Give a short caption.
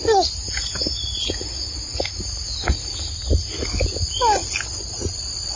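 Steady high-pitched drone of forest insects, with a few short falling animal calls.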